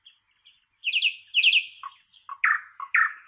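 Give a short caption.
Thrush nightingale (sprosser) singing.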